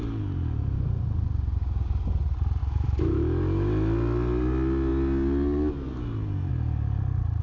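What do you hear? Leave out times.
Small dirt bike engine of Colin Edwards' TTR-based "Mad Dog" mini flat-tracker, ridden hard around a dirt oval.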